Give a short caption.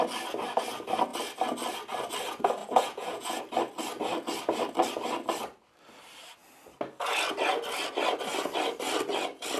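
Block plane taking quick, repeated short strokes along the edges of a wooden stool, the blade scraping off shavings to round the sharp edges over.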